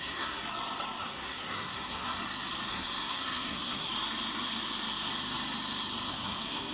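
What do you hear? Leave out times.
Painted cast valve cover from a T-25 tractor engine being ground against a spinning abrasive stone, a steady grinding rasp as its warped gasket face is flattened to stop oil leaking past the gasket.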